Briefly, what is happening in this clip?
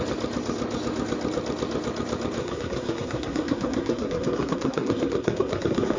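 Janome Skyline S9 sewing machine stitching continuously through quilt layers at a fast, even rhythm.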